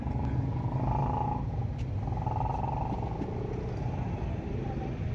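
A steady, low engine rumble, like a motor vehicle running close by, with a couple of faint clicks.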